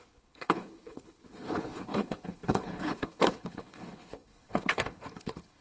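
Irregular clicks and knocks of hands handling a small portable reel-to-reel tape recorder as its case is opened and the metal chassis exposed.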